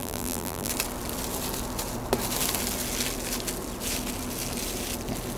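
Plastic cling wrap crinkling faintly as hands fold it around a block of cookie dough, with a single sharp click about two seconds in.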